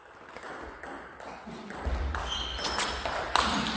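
Table tennis rally: the plastic ball clicks sharply off the rackets and the table in a quick string of hits.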